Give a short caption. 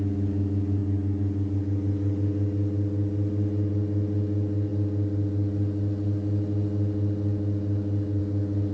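DHC-6 Twin Otter's PT6A turboprop engines and propellers droning steadily, heard inside the cabin on final approach.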